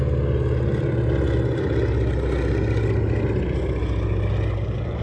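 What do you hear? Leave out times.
Twin radial engines of a Beechcraft 18 droning steadily as it flies a low pass, the engine note dropping slightly as it goes by.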